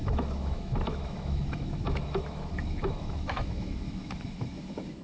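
Small metal parts of a Consew 226 industrial sewing machine's hook area clicking and tapping as they are handled, about a dozen irregular light clicks over a steady low rumble.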